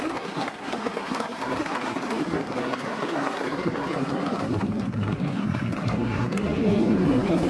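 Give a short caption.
Wooden roller coaster train running over its track through drops and hills.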